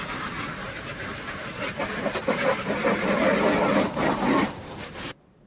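Steady rushing hiss on a short film's soundtrack, played over the room's speakers, cutting off suddenly about five seconds in as the film ends.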